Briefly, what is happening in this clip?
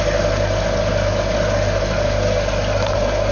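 A small continuous stripping still running steadily.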